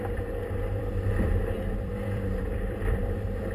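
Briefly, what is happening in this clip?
Motorboat under way: the engine runs steadily while the hull slaps through choppy water, with short irregular splashes and knocks over the drone.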